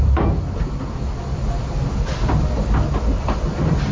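Narrow-gauge railway carriage running on the rails: a steady low rumble with irregular sharp knocks and clunks from the wheels and running gear.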